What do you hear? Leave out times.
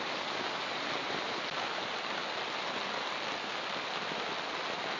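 Steady rain.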